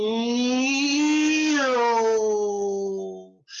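A man's voice imitating a race car going past: one long held note of a little over three seconds. The note rises slightly in pitch, then drops about two seconds in as the car passes, sounding out the Doppler shift.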